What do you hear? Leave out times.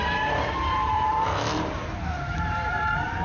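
Car engines revving and accelerating, their pitch rising and falling over a steady low rumble.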